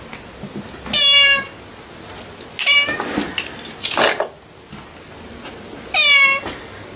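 Cat meowing while being fed a squeeze-tube treat: two long meows that rise and then hold, about half a second in and again near the end, with a short meow just before the middle. About three and a half seconds in there is a brief noisy rustle, about as loud as the meows.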